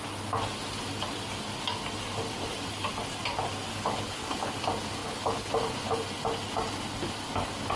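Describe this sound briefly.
Seafood paella sizzling in an electric paella pan as the white wine just added cooks off.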